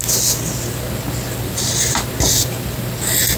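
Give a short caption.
Pencil lead scratching faintly on paper as lines are drawn: a few longer strokes.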